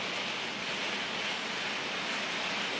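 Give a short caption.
Steady, even rushing noise with no distinct knocks, clicks or tones, unchanged in loudness throughout.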